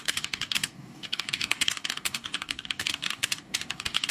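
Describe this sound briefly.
HyperX Alloy Origins Core mechanical keyboard with HyperX Aqua tactile switches being typed on, full words in quick runs of key clicks with short pauses.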